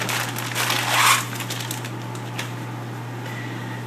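Clear plastic bag crinkling and rustling as a bundle of paracord is pulled out of it, loudest about a second in and then dying away.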